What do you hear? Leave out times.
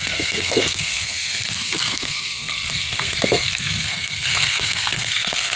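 Pieces of brook trout frying in a pan over an open wood fire.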